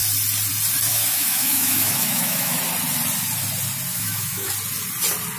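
A steady hiss over a low, even hum, with a steel spoon faintly stirring a dry besan and coriander masala in a nonstick frying pan.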